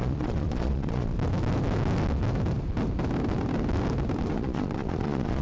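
Fireworks going off in a dense, continuous barrage: rapid overlapping bangs and crackle that merge into a steady, loud rumble near the top of the microphone's range.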